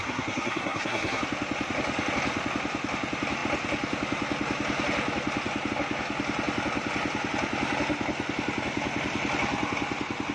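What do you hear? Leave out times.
Engine of a trailer-mounted circular-saw sawmill running steadily while the blade rips lengthwise through a coconut palm log.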